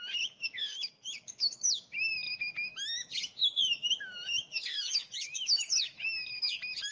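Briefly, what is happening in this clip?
Oriental magpie-robin singing: a long, varied run of whistled notes, slurred glides and chirps.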